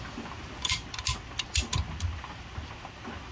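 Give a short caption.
Irregular sharp metallic clicks and clinks from a valve spring compressor, spring retainer and valve keepers being worked on a V8 cylinder head.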